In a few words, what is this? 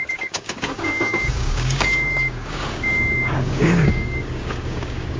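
car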